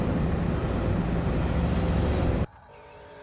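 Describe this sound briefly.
Radio-controlled excavator's motors running steadily, a constant whine over a rumble, as it digs and dumps sand.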